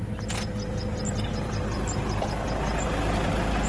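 Game-drive vehicle's engine idling steadily as a low hum, with one sharp click a little past halfway.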